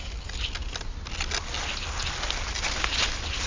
corn, Šturmovci, Slovenia - leftovers
playing with few dried corn stalks